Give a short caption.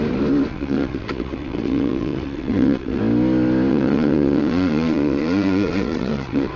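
KTM 250 dirt bike engine being ridden, its revs rising and falling continually as the throttle is worked, with short drops where the rider rolls off.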